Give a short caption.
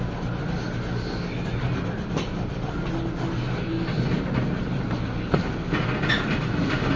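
Red colored pencil scratching on paper as it shades, with a few sharp ticks. A steady low hum runs underneath.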